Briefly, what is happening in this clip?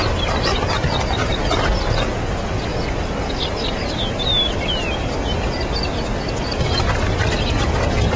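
Small birds chirping.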